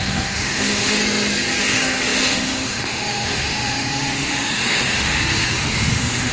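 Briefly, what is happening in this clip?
Align T-Rex 150 micro electric RC helicopter in flight, a whine from its motors and rotors that rises and falls in pitch as it manoeuvres. Wind gusts on the microphone.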